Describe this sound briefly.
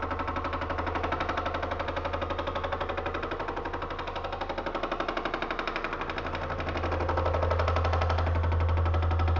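Milling machine boring head with a tool bit cutting through a silicon-bronze brazed cast iron bore.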